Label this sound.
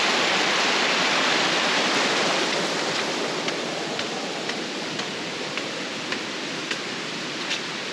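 waterfall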